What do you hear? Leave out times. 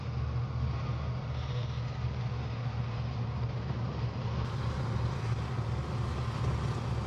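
A freight train of covered hopper cars rolling past: a steady low rumble of steel wheels on rail with a continuous noisy wash above it.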